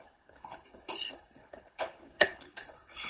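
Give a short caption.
Eating sounds: scattered clinks and taps of utensils against a plate, with soft chewing between them.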